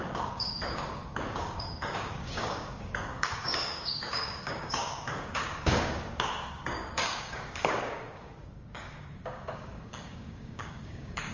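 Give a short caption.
Table tennis rally.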